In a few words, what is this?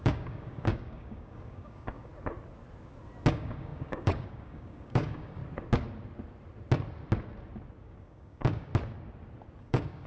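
fireworks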